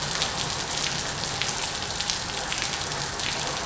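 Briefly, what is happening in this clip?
Heavy rain falling steadily on wet pavement: an even hiss of rain with many distinct drop splashes ticking through it.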